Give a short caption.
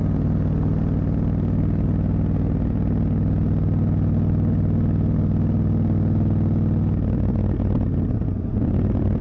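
Triumph Scrambler 1200 XC's parallel-twin engine running on the move, its revs rising and falling a few times.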